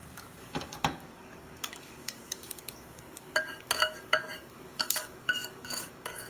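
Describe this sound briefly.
Metal spoon knocking and scraping against a small saucepan and a china plate as the tempered spice oil is scraped out onto mashed potato.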